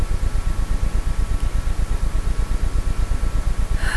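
A steady low pulsing hum, throbbing about ten times a second, with a faint steady whine above it. A short hiss comes near the end.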